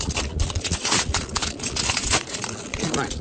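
Foil Pokémon booster pack wrapper being torn open and crinkled by hand: a dense, continuous run of crackling and rustling.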